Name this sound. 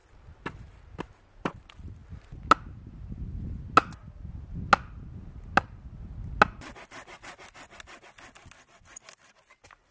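hatchet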